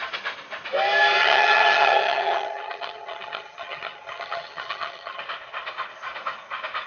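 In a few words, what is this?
steam locomotive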